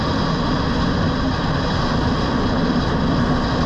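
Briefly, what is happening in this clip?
Electric scooter ride at speed: steady wind and road noise on the action camera's microphone, with thin steady high whining tones over it, growing gradually louder.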